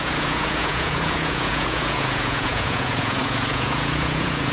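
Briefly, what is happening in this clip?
Fast mountain stream rushing over rocks: a steady, even rush of water.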